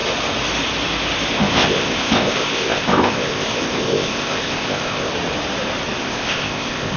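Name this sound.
water jet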